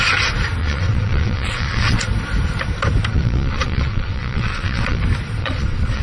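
Wind rumbling on the microphone, with a few soft rustles and three sharp clicks in the second half.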